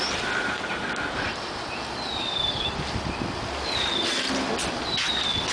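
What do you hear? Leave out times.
Scattered metal clanks and knocks as a raku kiln is opened and the hot pot is moved into a trash can of combustible material.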